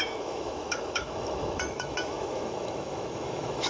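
Light metallic clinks from a double-walled stainless steel tumbler being handled and its lid turned, about seven scattered knocks, several with a short ring.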